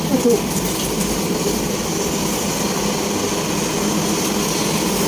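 A steady low background hum.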